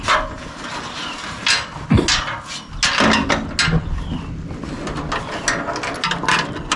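Steel corral gate panels and a gate's chain latch being handled: a string of irregular sharp metallic knocks, clinks and rattles.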